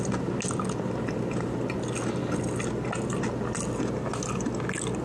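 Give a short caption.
Close-miked chewing of a taco bowl: irregular crisp crunches of a hard taco shell mixed with softer wet chewing and mouth clicks.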